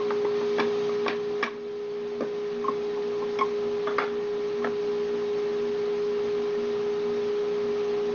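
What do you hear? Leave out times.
A router motor running steadily with no load, a constant high hum.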